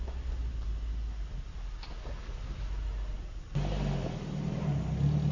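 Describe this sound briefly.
Mitsubishi L300 Delica van's engine working uphill over a rocky 4WD climb.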